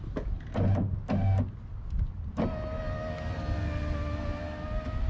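Newly installed replacement power window motor in a 2003 Toyota Highlander's passenger front door, test-run: after a few short knocks, the motor starts about two and a half seconds in and runs the window regulator with a steady whine for about three seconds, moving freely where the old motor barely moved.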